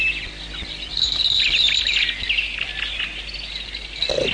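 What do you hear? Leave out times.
Soundtrack forest ambience of small birds chirping and twittering.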